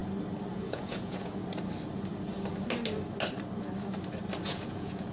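Cardboard food box being torn open by hand: a few sharp clicks and scrapes of card as the flap is pried loose, over a steady low hum.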